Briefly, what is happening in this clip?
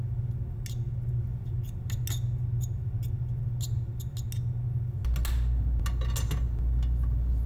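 Metal tweezers click and tap against a tiny stainless-steel bowl as spinach namul is tossed.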